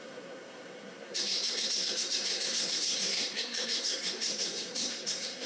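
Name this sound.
budgerigar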